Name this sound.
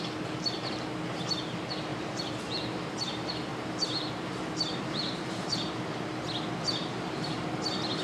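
electric train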